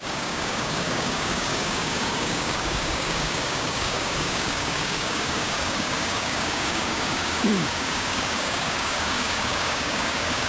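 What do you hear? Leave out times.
Steady rush of a small waterfall cascading over boulders into a rocky stream.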